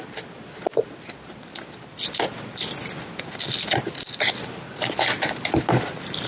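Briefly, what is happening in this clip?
Paper sticker being peeled off a hardcover notebook's cover and tearing as it comes away: a few light clicks and taps.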